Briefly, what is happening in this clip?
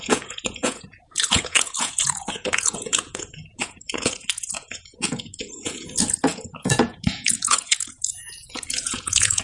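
Close-miked eating sounds: irregular wet smacks, clicks and chewing of fried mushrooms.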